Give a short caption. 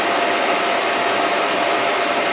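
A Super 8 film projector running: a steady mechanical whir with a constant high hum held at one pitch.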